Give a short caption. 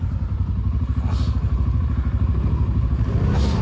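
ATV engine running under throttle, its pitch rising and falling with the throttle.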